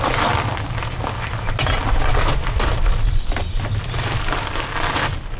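Small metal-melting furnace burning, with a steady low rumble and scattered sharp crackles and pops.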